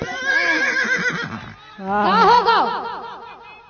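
A person's voice in two long, rapidly quavering cries; the second starts loudest and fades away.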